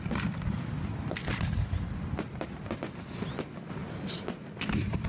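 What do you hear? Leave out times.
Aerial fireworks display.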